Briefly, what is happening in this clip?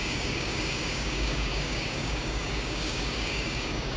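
Steady mechanical background noise in a workshop: an even low rumble with hiss, unchanging throughout.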